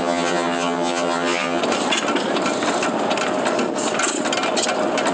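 Miniature 3.6 cc spark-ignition hit-and-miss model engine, a replica of the Baker Monitor, running fast: a steady clatter of rapid clicks, with a few louder knocks about three and a half seconds in.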